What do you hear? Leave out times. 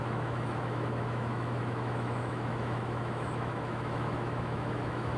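Diesel multiple unit's engine idling steadily.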